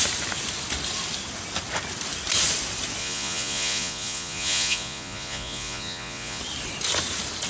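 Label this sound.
rustling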